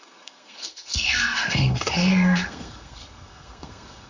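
A woman's voice softly whispering or murmuring to herself, about a second in, for about a second and a half; no words come through clearly.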